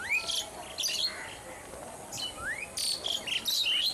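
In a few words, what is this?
bird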